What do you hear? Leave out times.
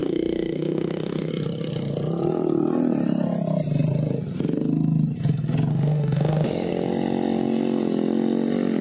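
Small dirt-bike engine revving while carrying a heavy load of grain sacks through soft mud, its pitch dipping and rising several times mid-way.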